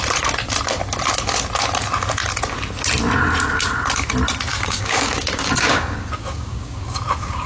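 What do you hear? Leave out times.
Small clear plastic packaging bag being crinkled and torn open by hand.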